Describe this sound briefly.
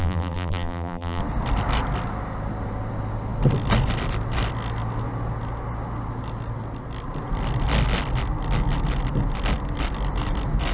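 Car driving along a town street, heard from inside the cabin through a dashcam's microphone.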